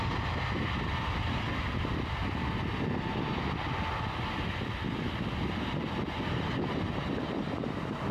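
Twin jet engines of an Airbus A320-family airliner at takeoff thrust during the takeoff roll: a steady, deep rumble with a faint high whine, easing slightly toward the end as the jet moves away.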